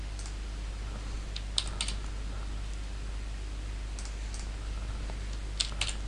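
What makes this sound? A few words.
computer keyboard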